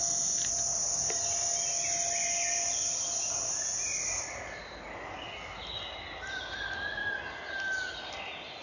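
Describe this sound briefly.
Outdoor woodland ambience. A steady high-pitched hiss or buzz builds in early, grows louder.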